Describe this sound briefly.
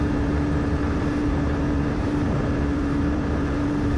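Royal Enfield Himalayan 452's single-cylinder engine and exhaust running hard at highway speed, a steady drone that sags a little early on.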